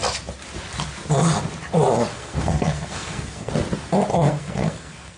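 French bulldog making about five short, low grunts as she rolls on her back and rubs herself on a towel, with the towel rustling.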